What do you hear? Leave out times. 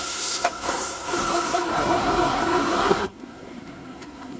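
Plasma cutter hissing as it cuts through a rusty steel Jeep frame, stopping and restarting briefly several times.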